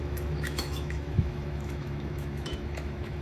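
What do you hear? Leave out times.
A metal spoon clinking against a ceramic bowl and plate in scattered taps, some with a short ring, in small clusters, over a steady low hum.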